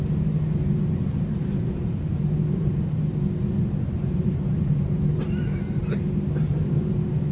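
Steady low drone inside an Airbus A320-200 cabin, from the V2500 jet engines and the air-conditioning, with a constant low hum. A brief faint voice-like sound comes about five seconds in, and another right at the end.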